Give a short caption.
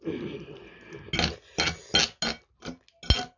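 Close-up eating sounds: chewing mouthfuls of spicy webfoot-octopus and rice bibimbap, with a metal spoon and fork clinking and scraping on the plate in a run of sharp irregular clicks.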